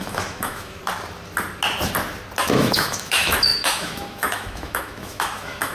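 Table tennis rally: the celluloid ball clicks sharply off the bats and the table in quick alternation, about two clicks a second, with a heavier knock about two and a half seconds in and a few short squeaks of shoes on the hall floor.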